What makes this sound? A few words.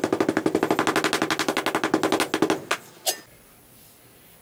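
sand ramming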